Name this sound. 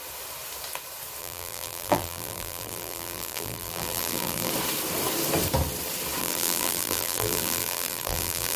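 frying food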